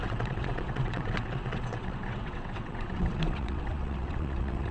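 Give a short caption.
Steady engine and road noise inside a moving car, picked up by a dash cam.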